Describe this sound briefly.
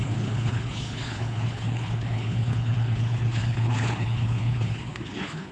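Diesel engine of a loaded six-wheel dump truck running at low revs as it manoeuvres and reverses, a steady low drone.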